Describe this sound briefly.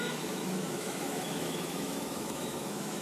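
Street traffic din with vehicle horns.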